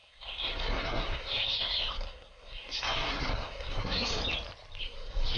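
Kerala fish curry gravy boiling in an earthen clay pot as fish pieces are slid in, a bubbling, crackling hiss that swells and fades three times.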